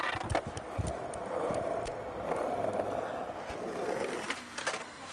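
Skateboard wheels rolling over pavement, with sharp clacks of the board's tail popping and the wheels landing an ollie shortly before the end.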